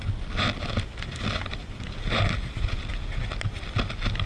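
Footsteps sinking into deep powder snow: two louder steps a couple of seconds apart over a low scuffing, and a single sharp click near the end.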